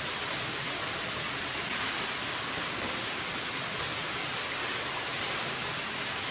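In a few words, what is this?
ambient noise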